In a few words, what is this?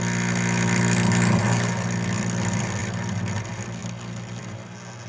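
cello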